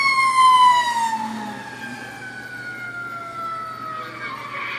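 Fire truck siren wailing, one long tone falling slowly in pitch, loudest in the first second and then fading.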